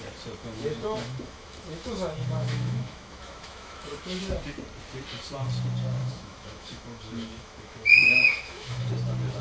Bakov nad Jizerou train station recorded from a train.
Czech Republic